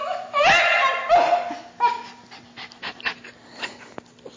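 Whippet mix dog whining, then letting out two loud, high yelps that rise in pitch, one about half a second in and one about a second later, frustrated at a balloon it wants to play with. After that come scattered light clicks and scuffles as the dog moves about.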